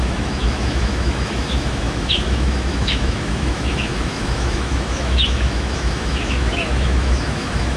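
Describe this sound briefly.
Small birds chirping.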